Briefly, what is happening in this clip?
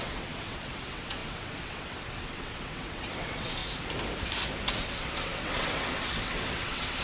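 Computer mouse clicking: faint, sharp, irregularly spaced clicks, some in quick pairs, over a low steady room hiss.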